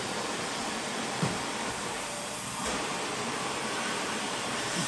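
Shark vacuum cleaner running steadily, a continuous hiss with a high steady whine on top; one short knock about a second in.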